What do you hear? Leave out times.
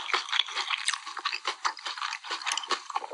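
Close-miked chewing and crunching of spicy sauce-glazed fried chicken, a dense run of small crackles with hardly a break.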